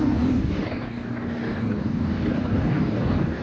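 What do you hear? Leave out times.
Motocross bike engine revving up and easing off again and again as the bike is ridden hard, with wind buffeting the microphone.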